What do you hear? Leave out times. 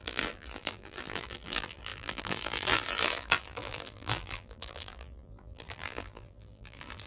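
Clear plastic bags crinkling and rustling as hands open them and pull out hard plastic toy parts, with light clicks and knocks of the pieces. It comes in irregular spells with short pauses.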